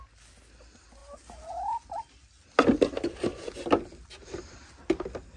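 Knocks, clicks and rustling as a hand reaches into a galvanized chicken nest box to collect eggs, with a hen's soft wavering call a little over half a second in.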